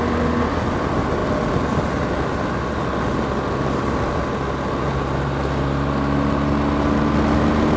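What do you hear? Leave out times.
BMW R1200GS boxer-twin engine accelerating through the gears, its pitch climbing in steps.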